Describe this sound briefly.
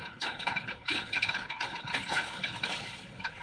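John Deere 348 small square baler with its #42 pan kicker running in the field: continuous metallic clatter, rattling and clinking from the working machinery, with engine noise underneath.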